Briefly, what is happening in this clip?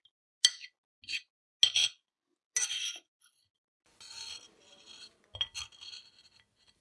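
Close-up eating sounds: a fork clinking and scraping on a plate, with short crunches, in scattered bursts separated by brief gaps.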